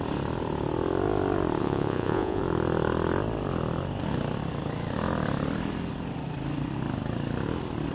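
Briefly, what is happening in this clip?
Enduro dirt bike engine revving up and down as it is ridden over rough forest single track.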